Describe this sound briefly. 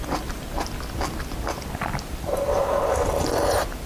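Close-miked eating sounds of perilla seed sujebi soup, fresh cabbage kimchi and vegetable pancake: biting, chewing and many small crunches and mouth clicks.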